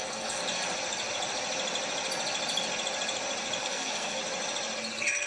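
Twist drill in a milling machine's chuck running and cutting into a small metal casting, a steady machine noise with fine cutting chatter, as the bit nears breaking through into the first hole. A brief louder scrape comes near the end.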